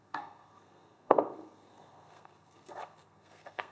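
A spatula knocking against a stainless steel mixing bowl while beaten egg whites are scraped in and folded into cake batter. There are four sharp knocks, the loudest about a second in.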